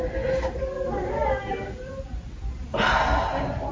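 A woman exercising breathes out audibly in a short, breathy exhale about three seconds in. Before it the sound is faint, with a low murmur of voice.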